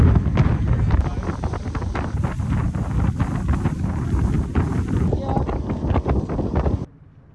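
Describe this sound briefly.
A boat running on the water, with its motor and heavy wind buffeting on the microphone.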